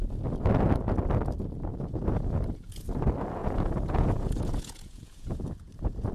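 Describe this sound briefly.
Mountain bike running fast down a bumpy dirt trail: a continuous rumble of knobby tyres on the ground with constant irregular knocks and rattles from the bike frame and parts over bumps, and wind buffeting the microphone.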